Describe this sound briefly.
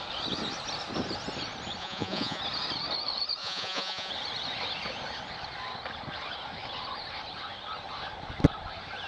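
A pack of electric RC racing trucks running on a dirt track: motor and gear whines rising and falling as the drivers go on and off the throttle, with sharp knocks from trucks landing jumps and striking the track.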